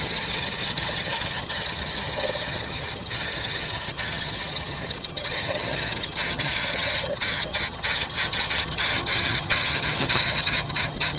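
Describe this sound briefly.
Wilesco D36 live-steam toy steam roller running under its own steam, its small engine and gear drive clattering steadily as it rolls over gravel.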